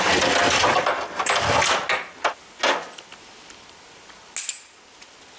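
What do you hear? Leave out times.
Metal buckles and adjusters of a safety harness clicking and clinking against an aluminium seat as the harness is taken off.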